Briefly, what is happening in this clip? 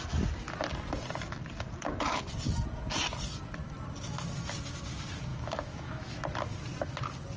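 Dry grey sand-cement lumps crushed and crumbled by hand: scattered sharp crackles and crunches, with loose sand sifting and scraping between them.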